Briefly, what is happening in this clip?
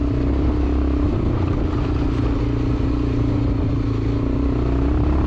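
Enduro motorcycle engine running steadily under changing throttle while riding, its pitch wavering up and down.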